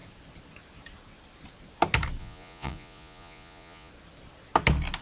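Computer keyboard keys and mouse buttons clicking in a few short clusters, shortcut keystrokes and clicks used while editing a 3D mesh.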